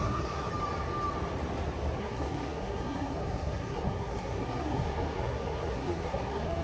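Steady low rumble of city street traffic, with a thin high tone that fades out about a second in.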